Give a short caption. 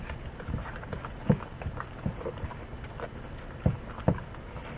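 Hands mixing and squeezing thick cake dough in a bowl, with irregular sharp knocks of hands and rings against the bowl.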